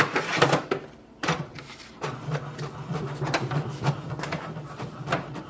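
HP DeskJet 3700 inkjet printer printing a page: a steady mechanical hum of the paper feed and print carriage, with clicks now and then. In the first second it is preceded by plastic clattering as the printer's output tray is pulled open.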